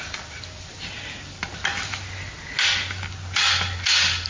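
TH400 transmission's manual valve and shift selector being moved by hand on the valve body, giving short metallic clicks with a little clatter. A few sharp ones come in the second half, about half a second to a second apart. A faint steady low hum runs underneath.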